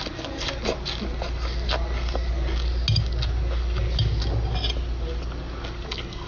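Eating sounds: metal chopsticks clicking against a glass food container, with chewing. Two sharper clinks come a little past the middle, over a low steady hum.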